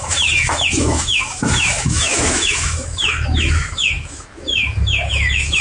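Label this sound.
chicken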